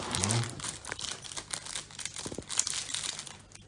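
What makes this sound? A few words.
card wrapper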